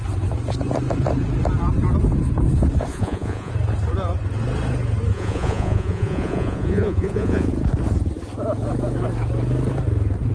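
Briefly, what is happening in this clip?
Engine of a small ride-on vehicle running steadily under load over a rough track, its low note rising and falling with the throttle.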